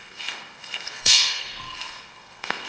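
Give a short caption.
Arming swords clashing blade on blade in sparring: five sharp ringing strikes.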